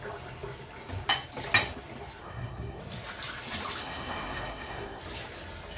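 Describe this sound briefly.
Kitchen tap running into a sink.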